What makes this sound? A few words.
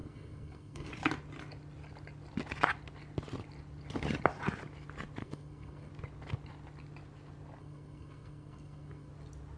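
chewing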